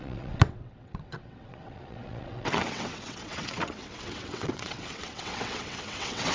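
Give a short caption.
Paper grocery bag rustling and crinkling in irregular spells as groceries are lifted out and moved into a cloth shopping bag.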